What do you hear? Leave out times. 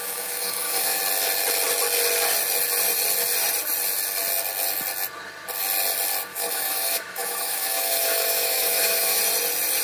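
A turning tool cutting the outside of a spinning segmented wooden bowl blank on a lathe.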